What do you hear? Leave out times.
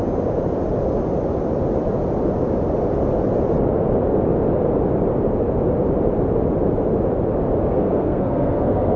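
Dark ambient noise drone.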